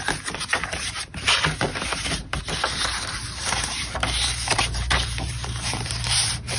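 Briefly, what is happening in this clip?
Pages and inserts of a handmade paper junk journal being turned and handled.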